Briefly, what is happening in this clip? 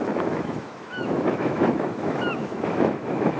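Geese honking repeatedly over gusty wind buffeting the microphone.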